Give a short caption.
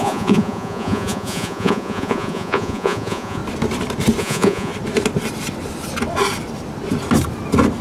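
Plastic and rubber air intake duct being handled and pushed into place on the engine: scattered clicks and knocks of hard plastic.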